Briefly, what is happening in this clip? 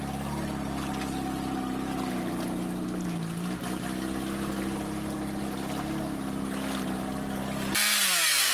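Off-road vehicle engine running steadily while driving through a shallow river, its pitch dipping and shifting now and then.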